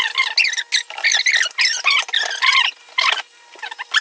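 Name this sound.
voices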